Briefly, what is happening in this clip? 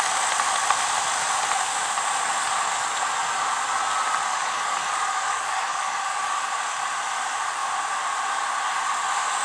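Steady rushing wind and road noise of a moving Yamaha Majesty S scooter, heard through its handlebar-mounted camera, with a few faint clicks.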